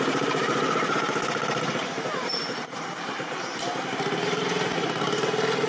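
A small engine running with a fast, even pulse; it fades somewhat about halfway through and grows louder again toward the end.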